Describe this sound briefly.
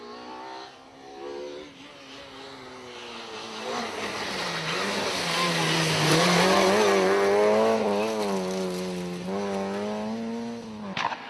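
Two rally cars going flat out on a tarmac stage, one after the other. First a Peugeot 206 approaches and passes, its engine pitch climbing and dropping through gear changes.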